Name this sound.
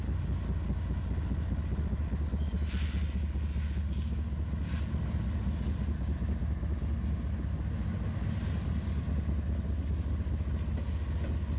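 locomotive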